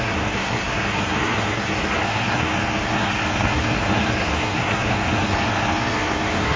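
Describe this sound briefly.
Water pouring over a dam's concrete spillway in several curtains and splashing into the pool below: a steady rushing noise.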